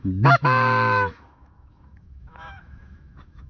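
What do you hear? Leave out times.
A hand-blown waterfowl call sounds loud and close in separate bursts.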